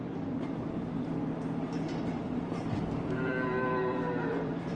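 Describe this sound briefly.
Dairy calves mooing.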